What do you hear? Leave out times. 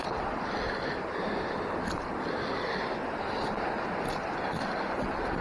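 A pocketknife trimming a thin green privet stick: scattered small clicks and scrapes of the blade on the wood, over a steady outdoor background hiss.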